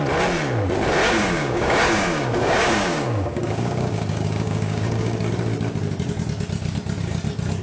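Honda CBR1000RR inline-four engine, swapped into a Honda Ruckus scooter, blipped through quick rev-ups about two a second. About three seconds in it drops back to a steady, choppy idle.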